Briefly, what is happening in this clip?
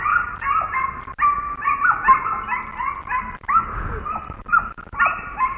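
Scent hound baying on the trail of a hare: a long, fast run of short high yelps.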